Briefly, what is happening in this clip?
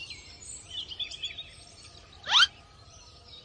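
Birds calling: light twittering.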